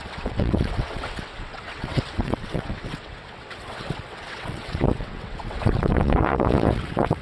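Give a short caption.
Wind buffeting the microphone in irregular loud gusts, over a steady wash of sea water.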